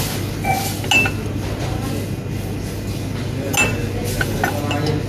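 Metal cookware or dishes clinking: two sharp clinks with a brief ring, about two and a half seconds apart, and a few faint ticks, over a steady low background hum.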